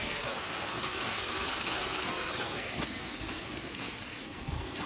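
Rushing stream water, a steady hiss, with a few footsteps on dry leaf litter.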